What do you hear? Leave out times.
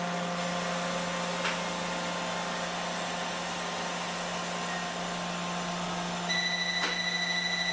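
Mori Seiki NVX5080 vertical machining center profile milling a metal block with an end mill, with a loud steady hiss over the running machine.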